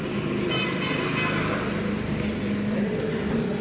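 Street traffic noise: a steady engine hum from road vehicles, growing a little louder near the end, with faint voices in the background.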